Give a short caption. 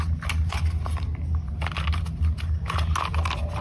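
Scattered sharp clicks and light rattling of hard plastic toy parts handled as small plastic wheels are pressed onto a toy truck's chassis, over a steady low hum.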